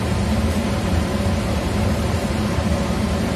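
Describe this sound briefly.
Steady mechanical hum with an even hiss, unchanging throughout.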